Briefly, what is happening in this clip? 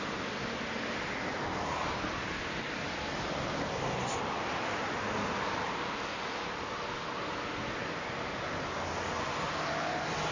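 Road traffic: cars passing one after another in a steady wash of tyre and engine noise.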